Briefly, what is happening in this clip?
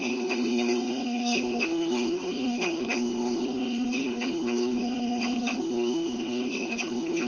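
Electric treadmill running with a steady motor hum while someone walks on it, with faint irregular ticks over the hum.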